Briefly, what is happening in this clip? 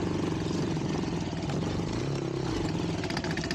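Honda CRF150L single-cylinder four-stroke engine pulling under load on a dirt-trail climb, revs rising and falling.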